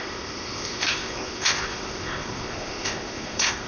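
Aluminium underarm crutches clicking during a non-weight-bearing swing-through gait: two sharp clicks about half a second apart, then the same pair again about two seconds later.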